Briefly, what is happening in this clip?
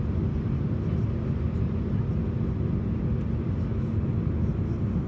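Steady cabin noise inside a Sukhoi Superjet 100 airliner during descent: the low rumble of its SaM146 turbofan engines and the airflow, with a steady low hum running through it.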